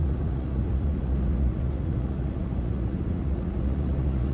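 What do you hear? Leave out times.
Steady engine and rotor noise heard from inside a helicopter cabin in flight, a constant deep drone.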